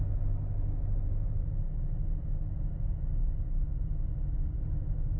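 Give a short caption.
A car's engine and road noise heard from inside the cabin while driving: a steady low rumble with a faint engine hum.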